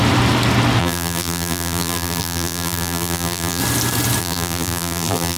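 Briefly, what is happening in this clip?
Kimchi and vegetables sizzling in a hot nonstick frying pan as they are stir-fried with a silicone spatula, over a steady low hum.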